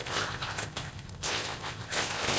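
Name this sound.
packaging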